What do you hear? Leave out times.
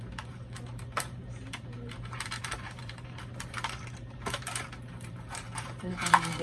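Small plastic doll accessories and their plastic packaging being handled on a tabletop: scattered light clicks and rustling.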